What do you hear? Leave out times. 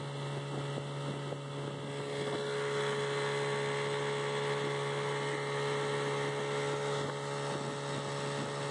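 1960s Mercury Merc 110 9.8 hp two-stroke outboard opened up to full throttle.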